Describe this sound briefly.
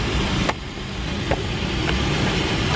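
Steady cabin noise inside a Boeing 777-300ER airliner.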